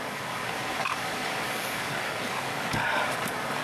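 Someone climbing into the driver's seat of a Toyota Vios, with the door open: a short click about a second in and a thump with rustling around three seconds, over a steady hiss.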